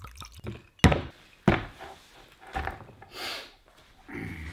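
A bottle of Kraken spiced dark rum being uncorked and handled: a sharp thunk about a second in, followed by a few softer knocks and a short rushing sound.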